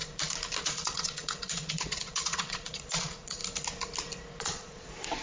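Typing on a computer keyboard: a quick, uneven run of key clicks that stops about four and a half seconds in.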